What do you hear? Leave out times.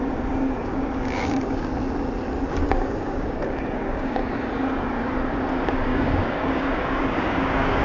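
Road traffic heard while riding along a road.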